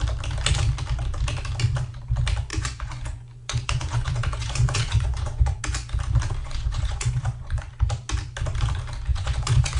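Computer keyboard typing in quick, uneven runs of keystrokes, with short pauses about three and a half seconds in and again about eight seconds in.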